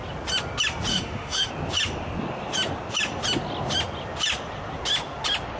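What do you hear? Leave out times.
Campo flickers calling.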